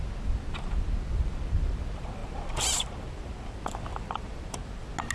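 Fly reel and line being worked while playing a hooked fish: a short hiss about three seconds in, then a quick run of sharp clicks near the end, the first one loudest.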